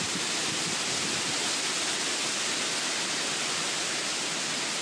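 Heavy wind-driven rain pouring steadily onto wet pavement, an even hiss.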